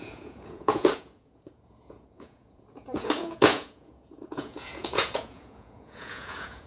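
A plastic organizer case of rubber loom bands being handled and unpacked. Its cardboard sleeve rustles and scrapes off, and the plastic lid is opened, giving a string of short rustles, scrapes and clicks with pauses between them.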